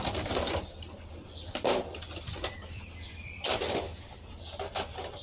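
Clear plastic blister tray of an action-figure pack rustling and crackling as it is handled, with two sharp crinkles, about two and four seconds in.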